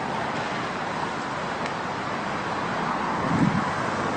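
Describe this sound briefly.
Steady hum of distant road traffic.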